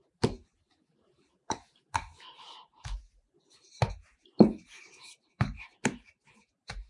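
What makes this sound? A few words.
rolling pin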